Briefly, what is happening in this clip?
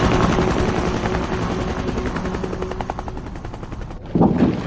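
Long stretch of rapid machine-gun fire from attack helicopters.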